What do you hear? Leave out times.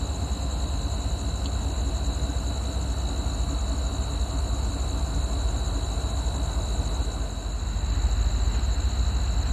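Low rumble of Norfolk Southern train 296's approaching diesel locomotives, an AC44C6M and an SD70ACe, not yet in sight.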